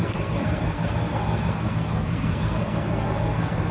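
XPT diesel power car's engine running, a steady low hum. A short high chirp sounds about a third of a second in.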